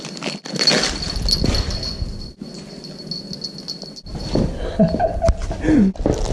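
Applehead chihuahua's claws clicking and scrabbling on a tile floor as it drags and tussles with a stuffed fox toy, in irregular spells of scuffling.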